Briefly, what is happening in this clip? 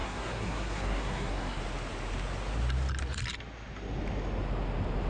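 Steady rushing of a fast-flowing river, with irregular low rumbles underneath.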